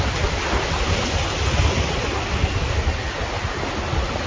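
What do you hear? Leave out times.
Sea surf washing and churning over a rocky shore, a continuous rush of water with no single big break standing out. Wind buffets the microphone, adding a gusting low rumble.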